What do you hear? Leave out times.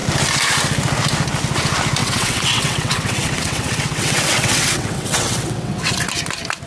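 Black plastic bag crinkling and rustling as it is opened, with dry grain poured out of it onto a steel plate.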